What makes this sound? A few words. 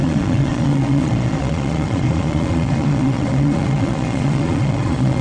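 jet engine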